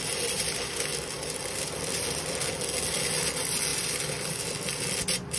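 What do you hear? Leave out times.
Stick-welding arc of a 6011 electrode crackling steadily as the rod is whipped out and back along a weld on steel tube.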